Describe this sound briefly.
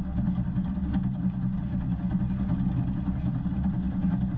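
The 15-inch gauge steam locomotive 'Northern Rock' on the move, recorded from its cab side: a steady, loud running rumble that does not change.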